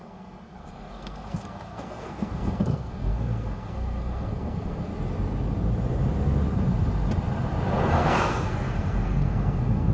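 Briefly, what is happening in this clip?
Car pulling away from a standstill and driving on.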